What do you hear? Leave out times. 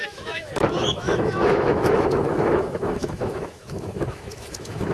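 Distant shouting voices of footballers calling to each other across the pitch.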